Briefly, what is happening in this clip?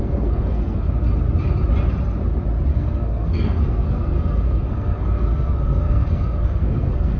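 Volvo B7TL double-decker bus on the move, heard from inside: its 7-litre six-cylinder diesel engine running with a steady low rumble and a faint whine from the drivetrain.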